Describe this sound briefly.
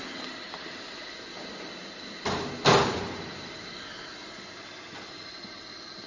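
Steady hum of a running tube filling and sealing machine, with a few light clicks as the tube holders are handled.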